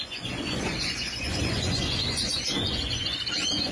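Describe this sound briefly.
European goldfinches twittering and chirping continuously, a fast run of high, rapid notes, with a few short sharp knocks.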